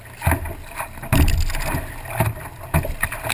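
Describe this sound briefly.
Choppy water splashing and slapping against the nose of a stand-up paddleboard as it is paddled, heard up close at water level, in irregular splashes over a low rumble.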